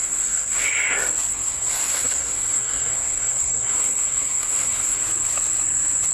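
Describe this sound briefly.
Insects shrilling in one steady, high, unbroken tone.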